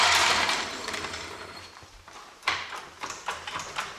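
A steel floor jack rolled across a concrete floor makes a loud rattling scrape that fades over a couple of seconds. About two-thirds of the way in, a quick run of metal clicks and knocks follows as the jack is worked in under the front axle.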